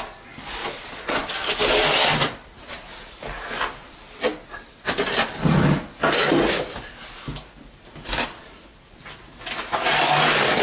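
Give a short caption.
Steel notched trowel scraping as it spreads mortar over a plywood subfloor, in uneven strokes.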